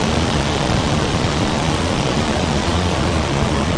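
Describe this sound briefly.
Water spilling over a low concrete weir on a mountain stream: a steady, unbroken rushing noise.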